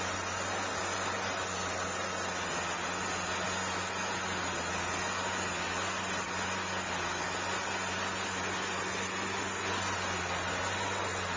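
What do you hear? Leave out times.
Benassi walk-behind tiller's Minarelli engine running under load as its tines cultivate soil between bean rows.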